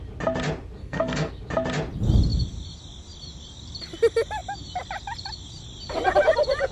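Poultry calling: short repeated calls about twice a second, then quick warbling calls over a steady high-pitched background, with one low thud a little after two seconds.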